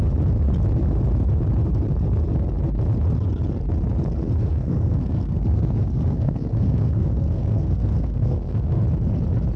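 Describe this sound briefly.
Jet airliner engines heard from inside the cabin: a quieter steady rumble with a thin high whine.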